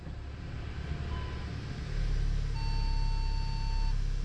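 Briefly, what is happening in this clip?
Car engine running, heard from inside the cabin as the car is shifted into reverse and moved.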